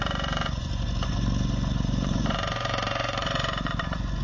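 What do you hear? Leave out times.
Homemade electric vibrating plate compactor running steadily as it packs down loose asphalt crumb, the steel plate rattling over the gravelly surface.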